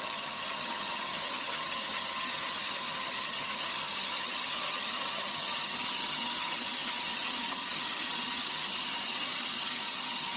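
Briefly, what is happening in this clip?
Band sawmill blade ripping lengthwise through a large log, a steady, even cutting noise with the machine running underneath.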